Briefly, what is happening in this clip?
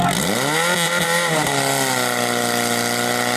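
Portable fire pump engine running steadily.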